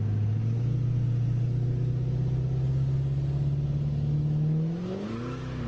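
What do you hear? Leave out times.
Ford 6.7 L Powerstroke V8 turbo-diesel, heard from inside the cab, revving up steadily under hard acceleration.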